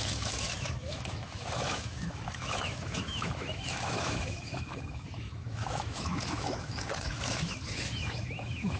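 Wet rustling, tearing and squelching as water plants are pulled up by hand out of shallow mud and water. A bird calls in short arched chirps now and then.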